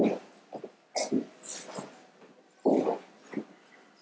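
A woman crying in short, breathy sobs, about six in four seconds, the loudest just after the start and about three seconds in.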